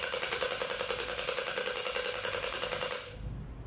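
Electric gel blaster (hydrogel-bead toy rifle) firing on full auto: a rapid, even rattle of shots over a steady motor whine, stopping about three seconds in.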